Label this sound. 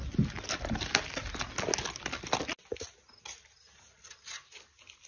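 horse hooves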